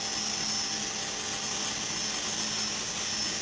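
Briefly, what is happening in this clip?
High-frequency welded pipe mill running: a loud, steady machine noise with a constant low hum and a thin high-pitched whine above it.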